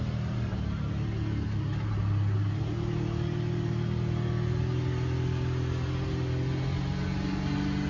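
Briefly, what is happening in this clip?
Arctic Cat Wildcat XX side-by-side's twin-cylinder engine running under way at a fairly steady speed, heard from the open cab.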